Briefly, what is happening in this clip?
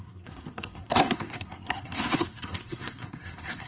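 Cardboard trading-card box being opened by hand.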